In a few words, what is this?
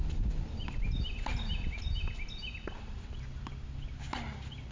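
tennis racket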